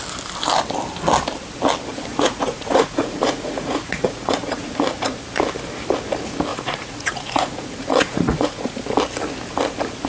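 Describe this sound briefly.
Close-miked chewing and biting of a mouthful of fried fish, rice and raw greens such as kenikir leaves: irregular crisp crunches and wet mouth clicks.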